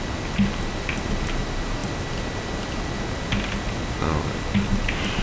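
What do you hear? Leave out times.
Scattered clicks of a computer keyboard and mouse, a dozen or so separate taps at irregular intervals, over a faint steady high-pitched tone.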